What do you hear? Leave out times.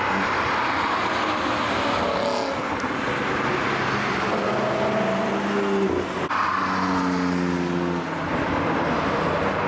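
Cars driving past one after another on a race track, each engine note rising and falling as it accelerates through and away.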